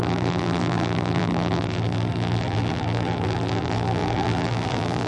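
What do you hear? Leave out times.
A steady low mechanical hum, like a running engine, over steady outdoor background noise.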